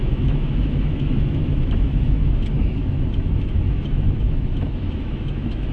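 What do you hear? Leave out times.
Car cabin noise from a dashboard camera: steady engine and tyre noise on a wet road, with a few faint clicks.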